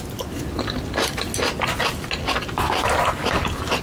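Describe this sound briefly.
Close-miked eating sounds: wet chewing and smacking of the mouth, with several short slurps.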